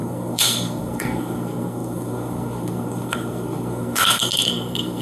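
Baked crab shell being cracked and snapped apart by hand: one sharp crack about half a second in, a few faint clicks, then a quick run of cracks a little after four seconds.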